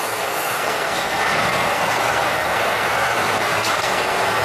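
A 6x6 Ural trial truck's engine running under load as the truck pushes through brush on a steep slope, with a short noisy burst about one and a half seconds in.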